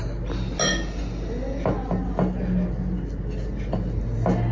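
A metal spoon clinks sharply against dishes about a second in, with a short ring, followed by a few lighter taps and a second sharp clink near the end, as walnut filling is spooned onto shredded kadayıf.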